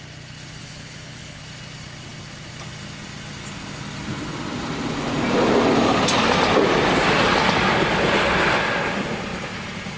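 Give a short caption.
Level crossing barrier lowering.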